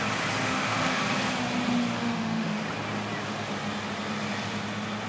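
Farm tractor engine running steadily as it drives along the street, a low hum whose pitch dips slightly about halfway through.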